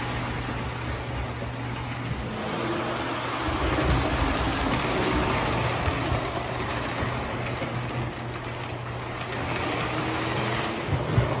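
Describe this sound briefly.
Postwar Lionel O-gauge toy trains running on a three-rail layout: wheels rolling and clattering over the track and motors running, getting louder and softer as the trains pass near and away, over a steady low electrical hum.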